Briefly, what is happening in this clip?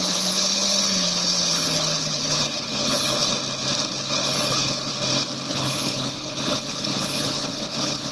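Oster countertop blender running, churning soaked sea moss with water and herb powders into a gel.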